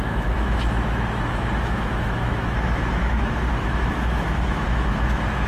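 Class 222 Meridian diesel multiple unit running slowly on the approach, its underfloor diesel engines giving a steady low rumble.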